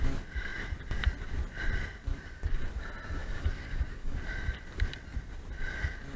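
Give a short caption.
Mountain bike ridden at speed: wind buffeting the on-bike camera microphone over tyre rumble on tarmac.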